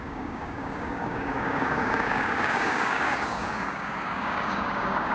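2007 Pontiac G6 GT with its 3.5 L V6 and a GT-R aftermarket exhaust driving past at speed. The rush of tyre and engine noise swells to its loudest about halfway through, then eases off a little.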